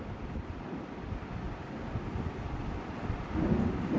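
Steady background noise of a hall, a low rumble with hiss and no clear events. There is a brief louder sound near the end.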